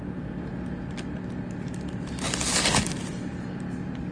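Plastic bag crinkling, with one short rustling swell a little past halfway that ends sharply, over a steady low hum.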